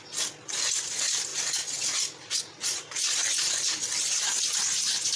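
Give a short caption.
Coil-spring wire whisk stirring dry flour in a stainless steel bowl.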